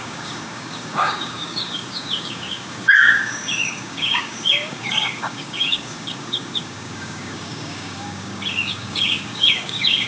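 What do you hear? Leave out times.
Young chickens peeping: runs of short, high peeps in several bursts.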